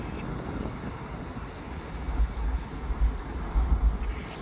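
Norfolk Southern diesel freight locomotive running as the train creeps slowly closer. Gusts of wind buffet the microphone from about two seconds in, the loudest thing heard.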